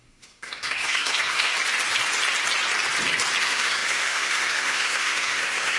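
Audience applauding: after a second of near silence the clapping comes in all at once and holds steady.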